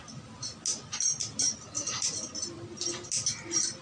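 Bangles on a woman's wrists clinking and jingling as her hands move over fabric: about a dozen light metallic clinks spread irregularly, each with a brief high ring.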